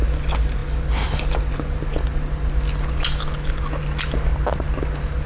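Close-up chewing and mouth sounds of someone eating grilled pork barbecue: scattered soft smacks and clicks over a faint steady hum.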